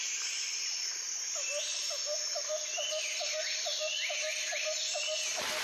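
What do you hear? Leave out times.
Several birds chirping and calling over one another, with quick runs of repeated chirps and short sweeping whistles.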